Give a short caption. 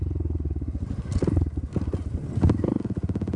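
Dirt bike engine running as the bike is ridden over a rough dirt trail.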